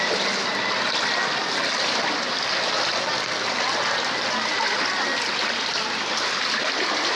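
Floodwater flowing steadily and churning around wading legs, a continuous watery noise.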